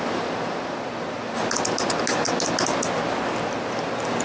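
Typing on a computer keyboard: a quick run of about a dozen keystrokes lasting about a second and a half, starting about one and a half seconds in.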